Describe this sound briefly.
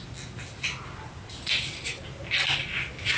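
Paper cutouts being peeled off a wall and pressed back on: a few short, faint rustles and crinkles of paper.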